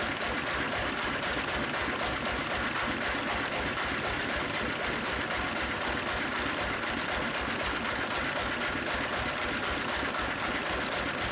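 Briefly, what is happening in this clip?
Sawmill log bandsaw machinery running steadily without cutting, a loud even mechanical noise with a fast, regular low pulse beneath it.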